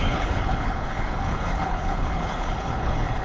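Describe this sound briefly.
Motorcycle running at a steady cruise through city traffic: a low engine hum with road and wind noise.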